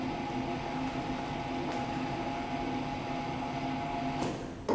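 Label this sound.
filling machine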